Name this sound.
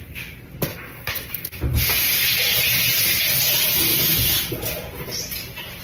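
water tap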